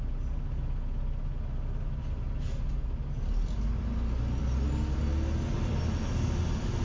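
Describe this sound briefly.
Interior of a Seoul city bus on the move, heard from the rear seat: a steady low drivetrain rumble with a whine that rises and falls as the bus speeds up and slows down, and a couple of short hisses.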